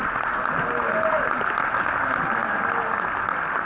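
Audience applauding, with one pair of hands clapping loudly close by at about three claps a second and a few voices calling out over it.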